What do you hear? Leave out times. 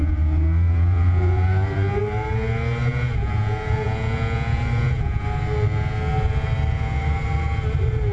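2009 Kawasaki ZX-6R's 599 cc inline-four engine running at high revs on track, with wind rushing over the onboard microphone.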